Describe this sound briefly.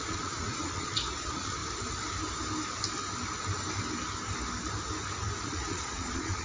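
Hot oil sizzling steadily in a kadai as chayote pakoda batter deep-fries.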